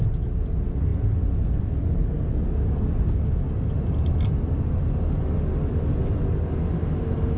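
Hyundai Creta at speed heard from inside the cabin: a steady low humming drone under the road noise. It grows with road speed and is muffled like a scooter's silencer, and the owner suspects a worn front wheel bearing, most likely on the right.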